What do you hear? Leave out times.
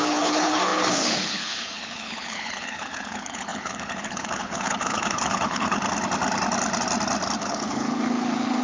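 Twin-turbo V8 drag car engine at full throttle, revving and accelerating hard, its pitch climbing in surges. The sound breaks off abruptly a couple of times and picks up again.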